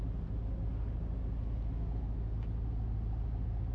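A sportfishing boat's inboard engines running with a steady low drone while trolling, over the rushing of the wake.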